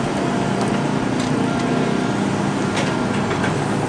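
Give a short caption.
Heavy diesel engine running steadily, with a few short, sharp noises over it.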